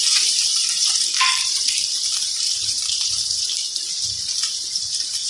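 Sliced onions sizzling in hot ghee in a steel pan, a steady hiss that slowly fades.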